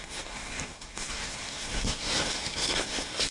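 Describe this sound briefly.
Bubble wrap rustling and crinkling as it is pulled off an RC plane's foam wings. Irregular crackles run through it.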